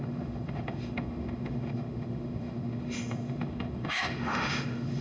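Felt-tip marker writing on paper: faint, short scratchy strokes as words are written, then a quick underline stroke about two and a half seconds in. A brief louder rustle follows about a second later, over a faint steady hum.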